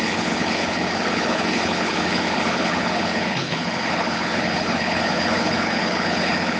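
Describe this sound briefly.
A motor-driven machine running steadily.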